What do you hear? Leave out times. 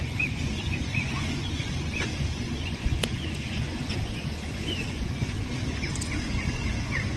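Outdoor park ambience.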